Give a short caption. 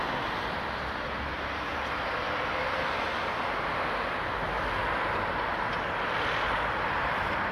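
Road traffic: cars, vans and lorries running and passing on a busy road, a steady wash of engine and tyre noise.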